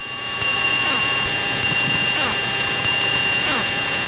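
Steady electrical hum and high-pitched whine on a light aircraft's intercom audio line, with a few faint falling sweeps; the engine itself is barely heard.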